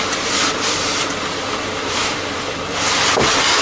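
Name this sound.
car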